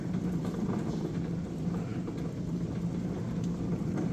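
Metal shopping cart rolling over a smooth concrete store floor: a steady rumble from its wheels, with a constant low hum.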